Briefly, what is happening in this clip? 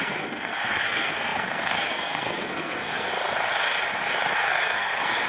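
Eurocopter EC135 rescue helicopter's turbines and rotor running on the ground and spooling up for take-off, a steady high whine over the rotor noise.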